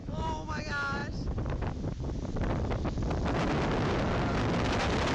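Strong gusty storm wind buffeting the camera microphone in a low, rumbling rush that grows louder about two and a half seconds in.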